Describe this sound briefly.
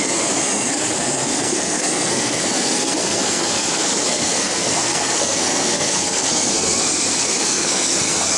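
Tube well water gushing from an outlet pipe into a concrete tank, a loud, steady rush of pouring and churning water.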